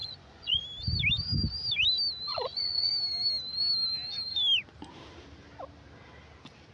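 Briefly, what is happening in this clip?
Grey francolin calling: bouts of high, squeaky whistled notes, many sliding sharply down, ending in one long drawn-out whistle. A couple of low thumps are heard among the calls.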